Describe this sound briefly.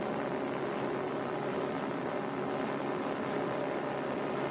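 Steady drone of a light aircraft's engine and propeller heard from inside the cabin: a hum of several steady tones over rushing noise.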